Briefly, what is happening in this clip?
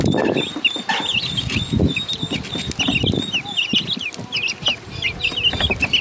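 A group of newborn Pekin ducklings peeping on and on in quick, high chirps.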